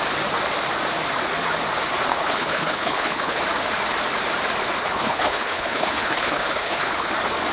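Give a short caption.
Small woodland waterfall spilling over a rock ledge onto stones: a steady, even rush of running water.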